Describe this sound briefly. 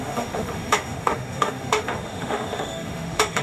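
Silicone spatula knocking and scraping against a frying pan while vegetables are stirred, in irregular sharp clacks, over a steady low background rumble.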